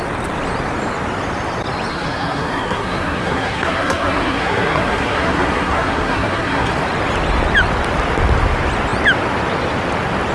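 Steady hiss of strong wind and rain on an osprey nest camera's microphone, with low buffeting from gusts later on. Two faint, short, high falling chirps from the ospreys come about seven and nine seconds in.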